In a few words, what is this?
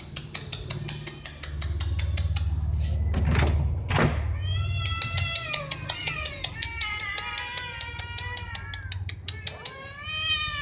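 cat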